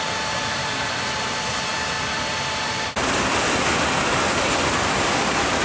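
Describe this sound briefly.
Steady jet aircraft engine noise on a flight line, a steady rushing roar, changing abruptly in level at each of several cuts.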